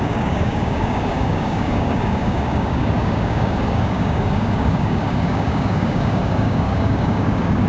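Low, steady rumble of an inland cargo vessel's 970 hp diesel engine as the ship passes, growing slightly louder in the second half.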